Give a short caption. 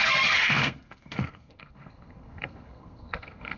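Cordless impact driver driving a rubber-gasketed sheet-metal screw through a solar mounting bracket into a corrugated metal roof.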